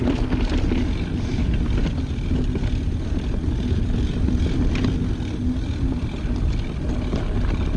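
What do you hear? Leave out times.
Wind rushing over the microphone and knobby tyres rolling over dirt and dry leaves as a mountain bike descends singletrack, with a steady low hum and scattered clicks and rattles from the bike.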